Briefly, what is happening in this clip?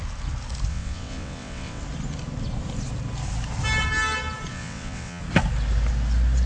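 Wind buffeting the microphone.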